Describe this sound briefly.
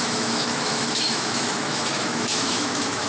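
Steady hum of commercial kitchen machinery.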